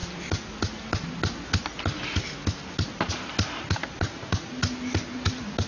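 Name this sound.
pestle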